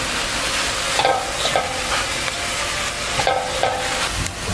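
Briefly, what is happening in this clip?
Mushrooms and peas sizzling in a stainless steel pan as a silicone spatula stirs them.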